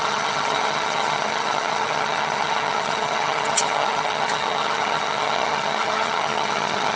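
Engine of heavy worksite machinery running steadily at constant speed, an even hum. A single sharp click about three and a half seconds in.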